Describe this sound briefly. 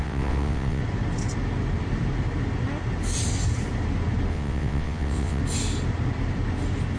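Car interior road noise while driving: a steady low drone of engine and tyres on the road.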